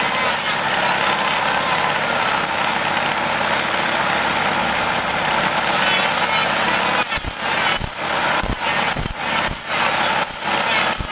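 Table saw running steadily while sharpening a bandsaw blade. In the last third a run of regular short knocks breaks into the noise, a little under two a second.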